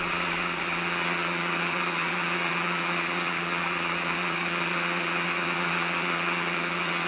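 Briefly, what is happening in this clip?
Steady drone of workshop machinery running, an even hum with a rushing noise over it that does not change.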